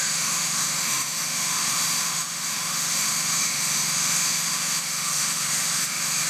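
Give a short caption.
Stick-welding arc crackling and hissing steadily as a 1/8-inch 7018 electrode burns into the adjustment tabs.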